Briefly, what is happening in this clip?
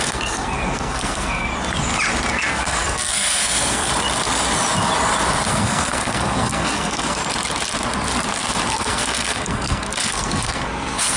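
Plastic bag and bait box of micro pellets being handled.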